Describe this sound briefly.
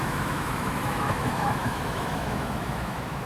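Car driving on wet pavement.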